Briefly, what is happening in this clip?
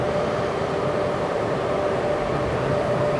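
Metrowagonmash 81-775 "Moscow-2024" metro train standing with its doors closed, its onboard equipment giving a steady hum with a couple of held tones.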